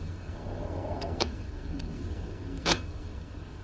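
P-SB7T Spirit Box sweeping FM stations through an ANC-Mini noise filter: low hiss broken by short, sharp bursts of radio sound, two close together about one and a half seconds in and a louder one near three seconds.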